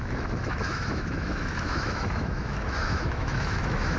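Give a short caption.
Wind rushing over a helmet camera's microphone at speed, mixed with the rumble of mountain-bike tyres rolling over a dirt trail.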